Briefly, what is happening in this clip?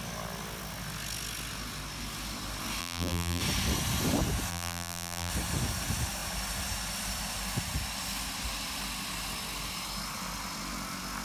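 De Havilland Canada DHC-6 Twin Otter's twin PT6A turboprop engines running with the propellers turning as the plane taxis.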